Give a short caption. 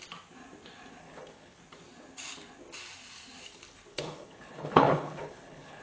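Handling sounds on a Delta scroll saw's metal arm as penetrating oil goes into its pivot.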